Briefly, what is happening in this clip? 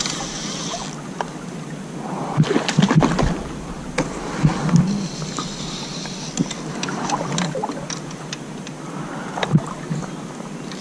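River water splashing and sloshing now and then, with scattered sharp clicks and knocks throughout.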